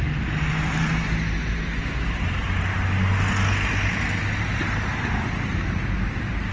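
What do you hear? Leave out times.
Road traffic.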